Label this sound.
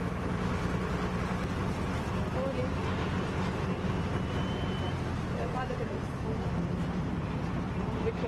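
boat engine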